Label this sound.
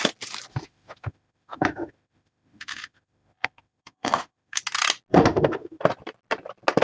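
shrink wrap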